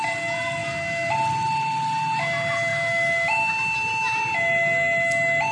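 Railway level-crossing warning alarm sounding its two-tone signal, a low and a high tone alternating about once a second, over a low rumble of road traffic. The alarm signals that the barrier is down for an approaching train.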